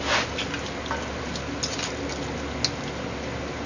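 A metal fork working through falling-off-the-bone tender cooked possum meat in a pot: soft, wet squishing with a few light clicks of the fork, the sharpest near the end.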